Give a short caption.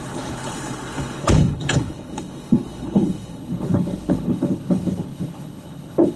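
Scattered knocks and clunks heard from inside a parked car's cabin.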